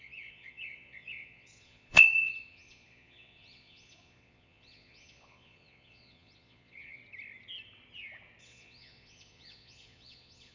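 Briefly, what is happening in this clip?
Background birdsong track.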